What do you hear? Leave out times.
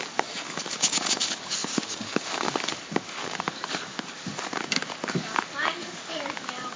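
Crunching steps on packed snow throughout.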